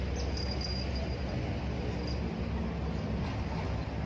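Steady outdoor background noise with a low rumble, and a thin, high pulsing chirp through the first second and a half that then stops.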